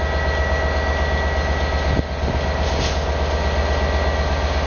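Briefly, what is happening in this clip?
EWS Class 67 diesel-electric locomotive, with its two-stroke V12 engine, running past close by with a train of coaches.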